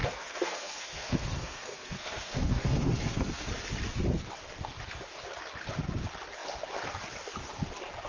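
Wind buffeting the microphone in uneven gusts on a moving boat, over a steady rush of splashing water.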